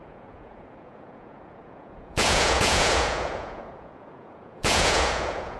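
Three gunshots from an assault-style rifle: two in quick succession about two and a half seconds in, then a third about two seconds later. Each shot is very loud and echoes away over about a second.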